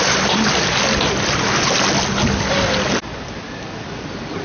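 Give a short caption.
Wind and water rushing aboard a sailing yacht underway, with a steady low hum and a few clicks.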